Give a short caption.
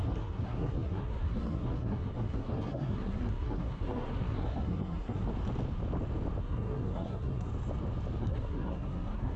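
Wind buffeting the microphone of a moving bicycle rider: a steady, heavy rush, mostly deep rumble.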